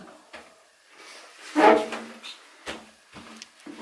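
A few soft, scattered knocks and bumps in a small bathroom, with a boy saying a single word, "I", about two seconds in.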